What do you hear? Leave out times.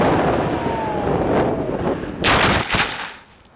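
Onboard audio from a small electric FPV plane: heavy wind rush with the motor and propeller whine falling steadily in pitch as it descends low over the field.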